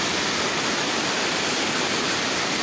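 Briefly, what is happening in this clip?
A tall waterfall falling onto rock, heard close up: a steady, very loud rush of water with no break. The flow is heavy, swollen by rain the night before.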